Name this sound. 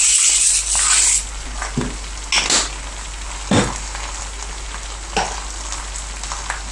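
salt grinder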